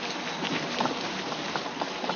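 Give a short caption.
Electric mobility scooter driving over a rough forest trail: the steady hum of its motor, with frequent clicks and knocks as the tyres roll over leaves and sticks.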